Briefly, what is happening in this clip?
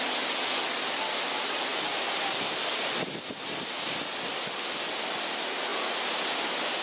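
Strong hurricane wind rushing through coconut palm fronds.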